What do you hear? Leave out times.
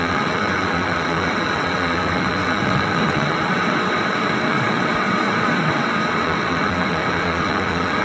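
CNC lathe running in a machine shop while turning a metal bar: a steady machine hum and whine mixed with cutting noise.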